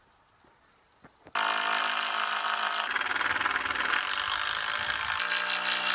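Cordless drill driving a screw through a timber rail into a wooden fence post: a loud, steady motor whine that starts about a second in, changes pitch twice as the screw goes in, and stops suddenly near the end.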